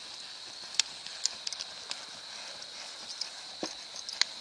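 A ridden horse moving across a dirt arena: irregular sharp hoof clicks and thuds, the loudest about a second in and near the end, over a faint steady high tone.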